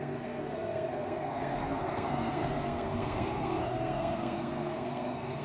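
A pack of Crate-class dirt track race cars running at race speed, several V8 engines sounding together in a steady, loud drone of overlapping engine notes.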